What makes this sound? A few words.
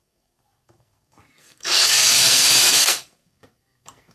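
power drill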